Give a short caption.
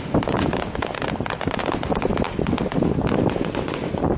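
Fireworks display.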